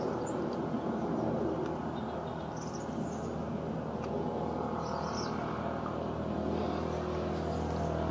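A steady low hum and rumble, with a few short bird chirps over it: two near the start, then more about two and a half and five seconds in.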